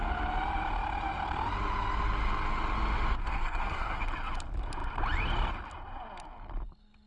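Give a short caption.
RC car's motor running hard, its whine repeatedly sweeping up and down in pitch with the throttle over the rush of tyres on a loose dirt track.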